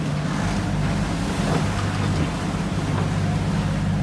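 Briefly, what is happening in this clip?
A catamaran's engine running with a steady low drone, heard from inside the enclosed cockpit over a wash of sea and wind noise.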